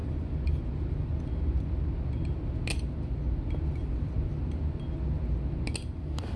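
WB Concepts Giga tang-pin balisong being flipped by hand: light metallic clicks as the handles swing and strike the tang pins, one sharp click about two and a half seconds in and two more near the end, over a steady low hum.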